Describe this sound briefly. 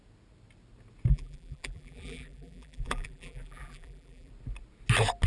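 Handling noise on a helmet-mounted action camera.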